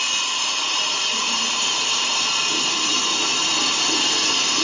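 Large angle grinder cutting into a brick wall: a steady, high grinding whine that starts suddenly.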